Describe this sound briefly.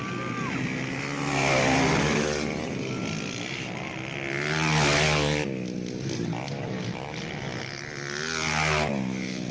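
Motocross bikes racing past one after another, their engines revving hard. The sound swells and falls in pitch with each of about five passes.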